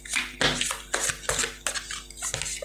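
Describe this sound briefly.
Tarot deck being shuffled by hand.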